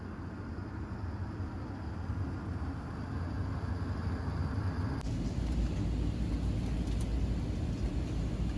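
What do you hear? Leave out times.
Airliner cabin noise in flight: a steady low rumble of engines and rushing air, broken by several abrupt cuts.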